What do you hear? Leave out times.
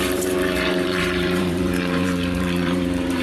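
Propeller plane flying overhead.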